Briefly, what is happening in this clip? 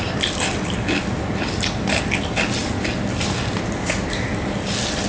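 A hand mixing rice and curry on a stainless steel plate, with many short, sharp clicks and taps of fingers against the metal scattered irregularly.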